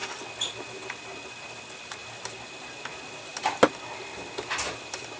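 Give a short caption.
Scattered small clicks and taps of hands and a small metal tool handling a plastic model dashboard and its wiring.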